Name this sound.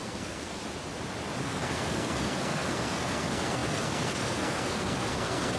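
stream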